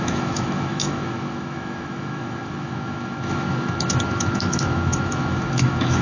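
Computer keyboard keys clicking as shortcuts are pressed: a few sharp clicks in the first second, then after a quiet stretch a quick run of clicks from about four seconds in.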